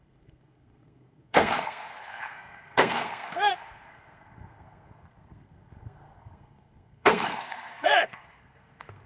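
Three rifle shots from a bipod-rested rifle fired prone: one about one and a half seconds in, another a second and a half later, and a third near the end. Each shot trails off in a ringing echo across the range.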